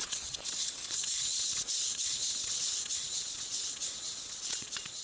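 Loose gravel and stones crunching and rattling close to the microphone, with scattered sharp clicks; loudest in the first half, thinning out to a few separate clicks near the end.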